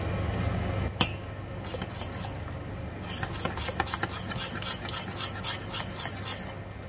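A spoon stirring thick chili sauce in a stainless steel saucepan. There is a single clack against the pot about a second in, then quick, repeated scraping strokes, several a second, from about three seconds in to near the end.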